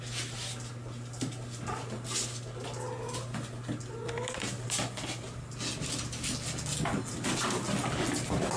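Bengal kittens giving a few short, bending mews, among scattered clicks and scuffling of paws on a hard floor, over a steady low hum.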